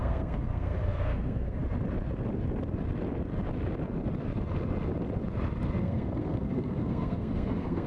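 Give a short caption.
Turbine helicopters flying past: a steady, loud drone of rotor and engine.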